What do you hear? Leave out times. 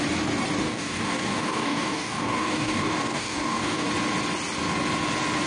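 Industrial overlock sewing machine running as a knit waistband is stitched, within the steady machine noise of a garment-factory sewing floor.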